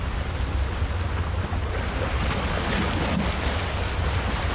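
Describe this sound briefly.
Sea waves washing and breaking on a rocky shore in slow swells, with wind buffeting the microphone as a steady low rumble.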